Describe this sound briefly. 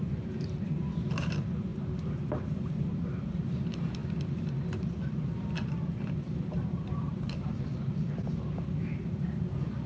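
Steady low room hum with scattered small clicks and taps of paintbrushes and painting supplies being handled at a table.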